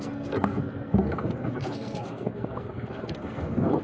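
Boat engine running steadily, with a couple of knocks, the loudest about a second in and another near the end.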